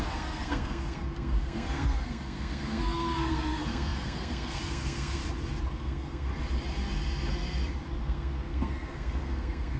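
A 5-ton electric forklift running, heard from inside its cab: a steady low rumble and hum of the machine on the move, with a short hiss about four and a half seconds in.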